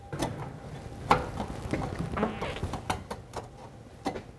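Light, irregular clicks and taps of steel exhaust tubing being handled and pushed together while the pipe pieces are test-fitted.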